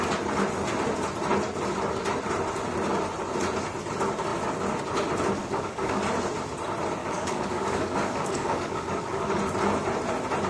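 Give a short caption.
Steady rain: a continuous dense hiss with many small ticks at an unchanging level.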